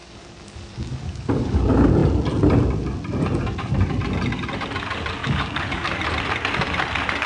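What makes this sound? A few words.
applause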